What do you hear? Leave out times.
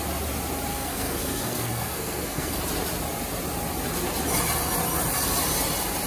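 CNC band saw running and cutting through a stack of wooden boards.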